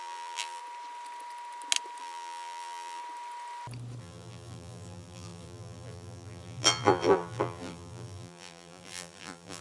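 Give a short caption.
Light clicks and taps of tableware at a small meal, over a steady high-pitched whine.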